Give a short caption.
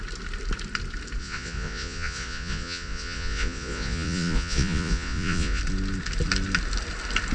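Underwater sea ambience through a camera housing: a dense, steady crackle of tiny clicks over a low rumble.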